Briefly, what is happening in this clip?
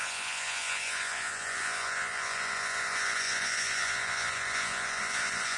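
Electric beard trimmer buzzing steadily as it is run over a sock to shave off loose fuzz, its pitch wavering slightly now and then as the cutter meets the fabric.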